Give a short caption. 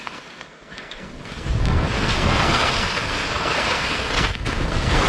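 Skis scraping and chattering over crunchy, chopped-up snow, a steady rough hiss.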